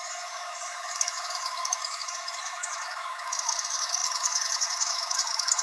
Corner of W. Perry and N. Marion Sts., Bluffton, IN, USA - Evening sounds, downtown Bluffton, IN
Evening sounds (barn swallows and cicadas), downtown Bluffton, IN. Recorded at an Arts in the Parks Soundscape workshop sponsored by the Indiana Arts Commission and the Indiana Department of Natural Resources.
Indiana, USA, 20 July 2019